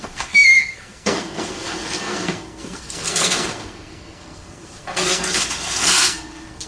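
Oven door swinging open with a short high squeak, then three stretches of metal scraping and sliding as things are moved in the oven.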